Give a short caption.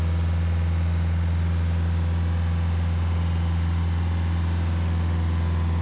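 Rayco RG50 stump grinder's engine running steadily, with a deep steady hum.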